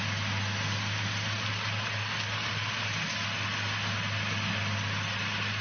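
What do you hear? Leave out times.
Heavy diesel engines of forestry mulching machines, a tracked Fecon Bull Hog-type mulcher and a Doosan excavator carrying a mulcher head, running steadily under load with a constant drone and mechanical noise.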